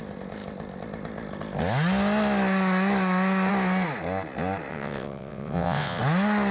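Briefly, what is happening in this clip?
Two-stroke chainsaw idling.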